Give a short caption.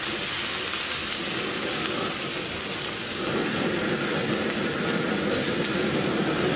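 Strips of beef tenderloin searing in a smoking-hot wok: a steady, loud sizzle, with a wooden spoon now and then stirring and scraping the pieces.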